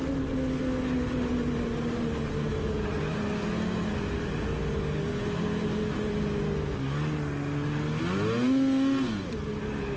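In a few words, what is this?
snowmobile engine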